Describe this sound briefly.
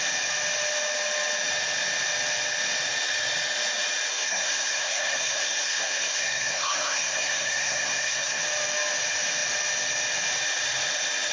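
CNC router spindle, an air-cooled high-speed spindle motor, running with a steady high whine as its bit engraves letters into a wood board. A few short wavering tones come and go over it.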